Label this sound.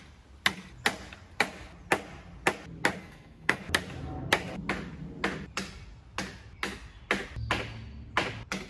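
wood knocking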